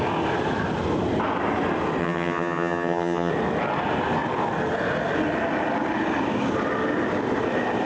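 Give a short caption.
Dinosaur-scene soundtrack of a dark ride heard through a camcorder microphone: a steady, dense rumble with wavering tones over it.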